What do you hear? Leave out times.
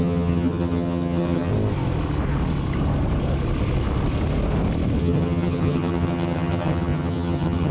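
Yamaha WR250F dirt bike's 250 cc four-stroke single-cylinder engine running under way, its revs rising and falling again and again as the rider accelerates, shifts and backs off.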